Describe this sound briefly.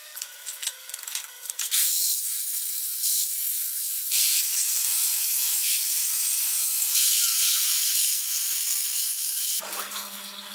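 Table saw blade cutting grooves into the edge of a wooden board.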